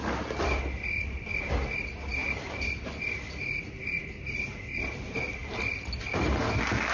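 A cricket chirping in a steady, even rhythm at one high pitch, about four chirps a second. A loud rushing noise comes in near the end.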